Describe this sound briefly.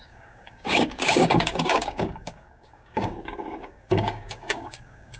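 Scattered clicks, knocks and rubbing of plastic parts as a Suburban's taillight assembly and its bulb sockets are handled and pulled free.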